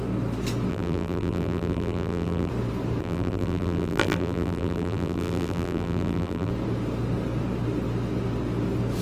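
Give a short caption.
Steady low hum of a running room appliance such as a fan or air-conditioning unit. A few light clicks and taps of eating by hand from plates break it.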